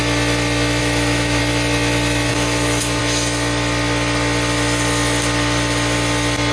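Plasma cutter torch running on 60 PSI compressed air: a steady hiss of air with a steady hum, and one sharp click about three seconds in. The owner traces the cutter's failure to the torch arcing out inside itself.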